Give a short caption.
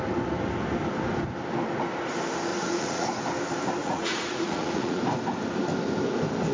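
JR Kyushu 415 series electric multiple unit standing at the platform with a steady equipment hum.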